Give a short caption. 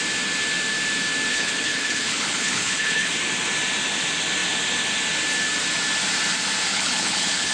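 Plastic pulverizer running while grinding plastic to powder: a loud, steady mechanical rushing noise with a constant high whine.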